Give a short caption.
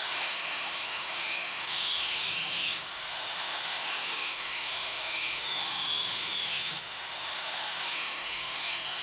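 Corded handheld electric grinder running and grinding the dull edge of a steel Dixie Chopper mower blade.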